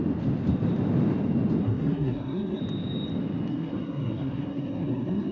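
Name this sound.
freight train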